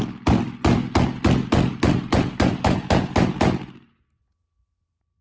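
A Draco AK-pattern pistol fired in rapid semi-automatic succession: about a dozen sharp shots, roughly three a second, that stop about three and a half seconds in.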